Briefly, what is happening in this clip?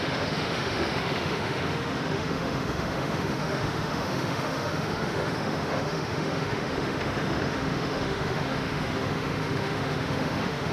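Truck engine running steadily: an even, unchanging engine drone with a constant hiss of noise above it.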